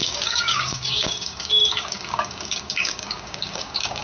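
Whole spices (bay leaf, cinnamon, cloves, cardamom) frying in hot oil in a pressure cooker, spitting and crackling in irregular pops, with a few sharper ones in the first second or so.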